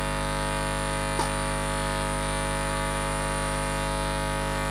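Steady electrical mains hum with many even overtones on the sound feed, with one faint click about one and a half seconds in.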